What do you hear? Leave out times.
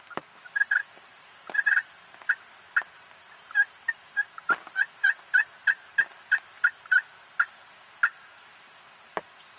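Turkey yelping and cutting.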